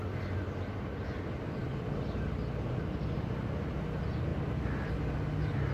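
Steady city background noise through an open window: a constant low traffic hum, with faint short high chirps now and then.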